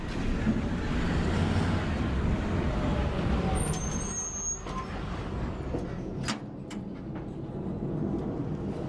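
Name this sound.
electric cart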